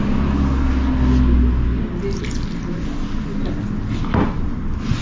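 Flour and water being squeezed and worked into pizza dough by hand in a plastic bowl, a soft wet squishing and rubbing. One sharp knock about four seconds in.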